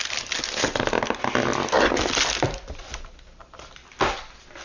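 Thin plastic packaging bag crinkling and rustling as it is handled, dense for the first two seconds or so and then quieter, with one sharp knock about four seconds in.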